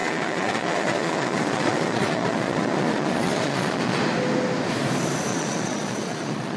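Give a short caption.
New York City subway train pulling into the station.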